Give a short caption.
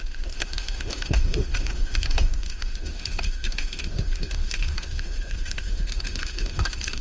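Muffled underwater sound picked up by a submerged camera.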